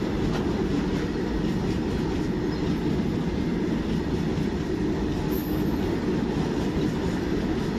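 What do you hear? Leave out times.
Freight train of BOXN open wagons rolling past.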